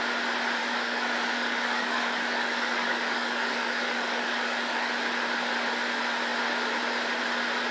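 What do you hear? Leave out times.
Steady whir of a running fan with a low, even hum underneath, unchanging throughout.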